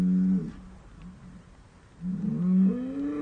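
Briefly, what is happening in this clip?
Cows mooing.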